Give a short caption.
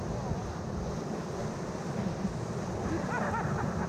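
Whitewater rapid rushing and crashing over the bow of a river raft, a heavy, steady rumble close to the camera.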